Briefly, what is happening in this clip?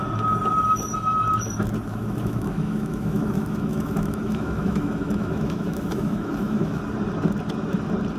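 Vityaz-M (71-931M) low-floor tram running along its track: a steady rumble of wheels on rails and running gear.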